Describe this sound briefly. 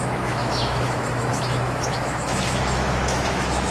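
Birds chirping in short, scattered calls, over footsteps crunching on a gravel path and a low steady hum.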